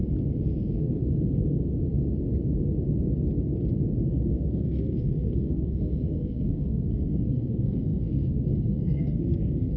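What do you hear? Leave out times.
Steady cabin noise inside an Airbus A321-212 airliner in descent: an even, low rumble of the CFM56 engines and the air rushing past the fuselage, heard from a window seat behind the wing.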